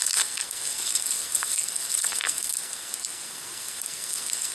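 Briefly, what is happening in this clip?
A freshly lit dry-grass tinder nest burning, with faint crackles and the rustle and snap of dry twigs being pushed into the flame. Sharp scattered ticks.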